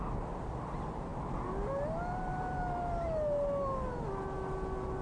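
A wolf howling: one long howl begins about two seconds in, rises and holds, slides down, then settles on a lower held note. A steady hiss runs underneath.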